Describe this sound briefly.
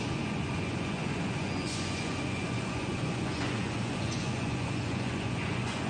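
Holztek Z63 multi-spindle cam-lock boring machine and its dust extraction running steadily, with a faint high whine that comes and goes.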